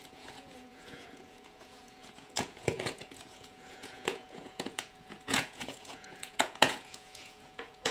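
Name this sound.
cardboard box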